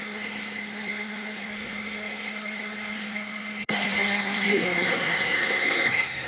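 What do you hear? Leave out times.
Electric spice grinder's motor running at full speed, grinding spice powder in its steel jar with a steady whine.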